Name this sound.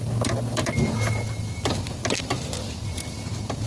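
spray hiss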